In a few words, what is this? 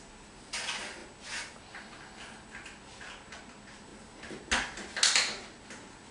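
floor tile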